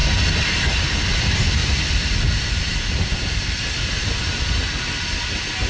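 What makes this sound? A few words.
freight train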